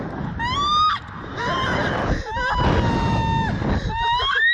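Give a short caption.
Two riders screaming while being flung about on a slingshot (reverse-bungee) ride.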